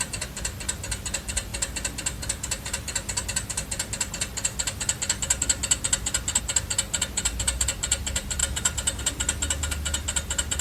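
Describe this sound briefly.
Brass English dial clock fusee movement running on its own, its escapement ticking faintly in a rapid, even beat.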